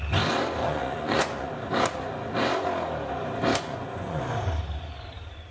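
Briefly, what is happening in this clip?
Mercedes-Benz S 63 AMG's twin-turbo V8 with aftermarket exhaust manifolds, downpipes with sport catalytic converters and a valved exhaust, revved in short blips with four sharp exhaust cracks.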